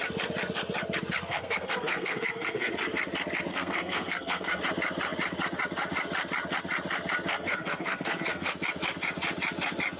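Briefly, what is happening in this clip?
Small single-cylinder petrol engine running steadily, belt-driving a flywheel chaff cutter as green fodder is fed through.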